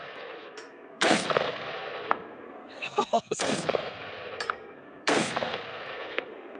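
Black Rain Ordnance BRO Scout AR-15 with its muzzle brake, fired four times in slow aimed succession about two seconds apart. Each sharp shot is followed by a long echo.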